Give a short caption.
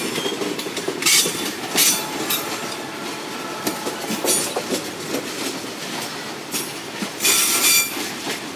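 Coal train wagons rolling past: a steady rumble broken by many short, high-pitched wheel squeals.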